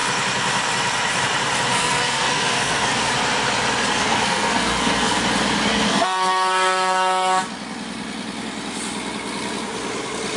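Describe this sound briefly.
Heavy farm machinery running steadily with a held whine.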